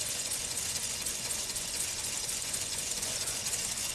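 Motor-driven K'nex plastic model V8 engine running steadily: a continuous whirr of its motor and moving plastic parts with fast, light clicking.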